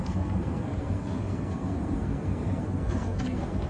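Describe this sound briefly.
Steady low outdoor rumble with a few faint, short clicks.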